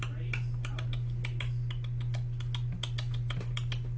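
Typing on a computer keyboard: quick, irregular key clicks, several a second, over a steady low hum.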